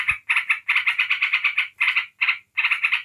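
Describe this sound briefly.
Yellow-vented bulbul (trucukan) giving its rapid rattling 'ngebren' chatter in long, near-unbroken bouts.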